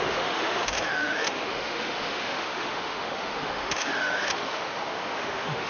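Steady rush of stream water running over rocks. Over it, two camera-shutter clicks sound, each a double click about half a second long, one about half a second in and one about three and a half seconds in.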